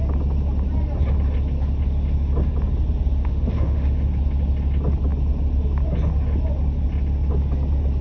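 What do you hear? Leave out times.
Alexander Dennis Enviro500 MMC double-decker bus engine idling with a steady low rumble, heard from inside the upper deck while the bus stands at a red light.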